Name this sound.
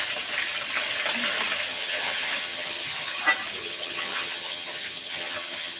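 frying oil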